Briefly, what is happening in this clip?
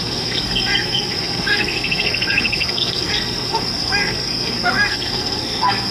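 A steady high-pitched insect drone.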